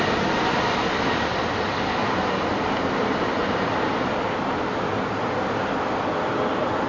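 Airbus A330 twin-engine jetliner on landing approach with its gear down, flying away: a steady jet roar that slowly fades as it recedes.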